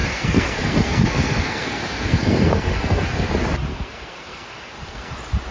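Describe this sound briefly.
Gusty wind buffeting the microphone, a rumble that rises and falls in gusts over a steady hiss.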